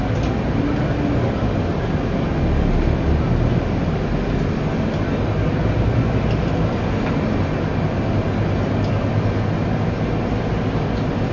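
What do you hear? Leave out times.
Volvo 8900 city bus on a B8RLE chassis driving along, its diesel engine and road noise heard from inside the cabin as a steady, even din.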